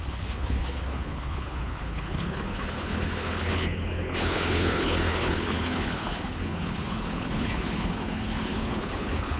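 Street traffic with a motor vehicle's engine running close by, growing louder to a peak about four and a half seconds in and then easing off as it passes, over steady traffic noise.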